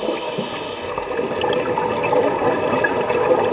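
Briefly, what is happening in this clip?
Scuba diver's regulator breathing, heard underwater.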